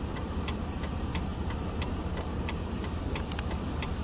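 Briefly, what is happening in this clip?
Car running.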